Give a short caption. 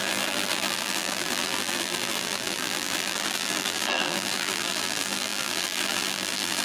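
Steady rushing of running water over a low hum, broken by a few scattered sharp clicks and clatters.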